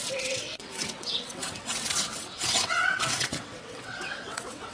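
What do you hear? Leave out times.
A rohu fish being scaled against a boti, a fixed curved blade: repeated short rasping scrapes as the scales are pulled off, at an uneven pace.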